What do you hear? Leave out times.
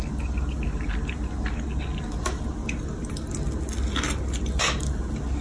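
Close-up chewing of a pizza slice: wet mouth sounds with many small crunchy clicks from the crust, over a steady low hum.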